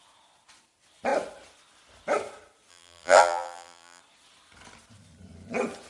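Golden retriever barking four times, single loud barks about a second apart with a longer gap before the last. Near the end, a brief high falling cry.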